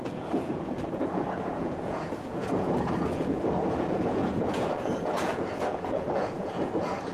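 Running noise heard inside a 700 series Shinkansen car: a steady rumble from the wheels and running gear, broken by several sharp knocks as the wheels clatter over the track.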